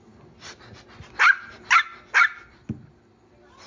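Shih Tzu puppy giving three quick, high-pitched yaps about half a second apart, starting about one and a half seconds in, followed by a short dull thump.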